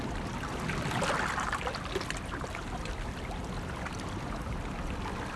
風櫃里, Penghu County - Waves and tides
Wave, On the rocky coast
Zoom H6 + Rode NT4